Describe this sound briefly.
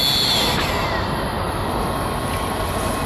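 Webasto Thermo Top V diesel water heater starting up after being switched on: a steady running noise.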